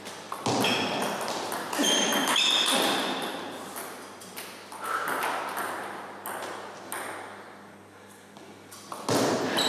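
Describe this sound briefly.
Table-tennis rally: a celluloid ball clicks back and forth off rubber paddles and the tabletop in quick, irregular succession. Three louder stretches carry short high squeaks.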